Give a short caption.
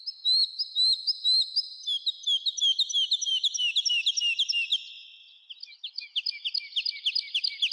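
Woodlark singing.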